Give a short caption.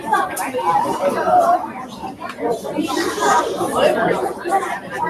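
Indistinct chatter of many voices, the seated children among them, talking over one another with no clear words.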